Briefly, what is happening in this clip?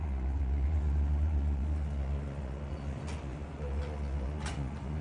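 Small harbour ferry's diesel engine running at the landing, a steady low rumble mixed with wind.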